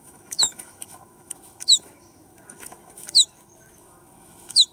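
Four short high-pitched chirps, about one every second and a half, each a quick gliding call, over a faint steady background.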